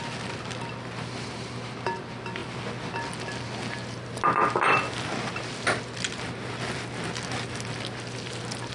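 Linguine, peas and ricotta being tossed with a wooden spoon in a large ceramic mixing bowl, mostly quiet, with two sharp clinks of kitchenware about four seconds in and a couple of lighter taps a second later.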